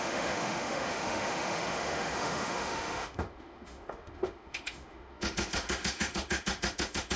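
Handheld gas torch burning with a steady hiss, cut off abruptly about three seconds in. Then a fast run of about fifteen hammer blows on the metal bracket, roughly seven a second, and one more blow just before the end.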